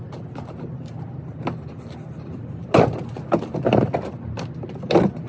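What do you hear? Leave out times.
Plastic rear bumper cover of a VW Jetta GLI being pulled off the car.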